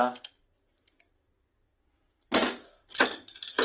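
Steel hand tools knocking against one another as they are handled, about four sharp metallic clanks with a bright ringing tail over the second half.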